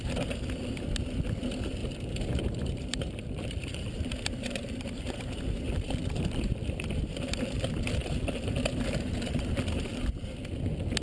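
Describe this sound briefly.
Mountain bike riding fast down a dirt trail: steady wind noise on the microphone and tyre rumble, with frequent sharp knocks and rattles from the bike over bumps.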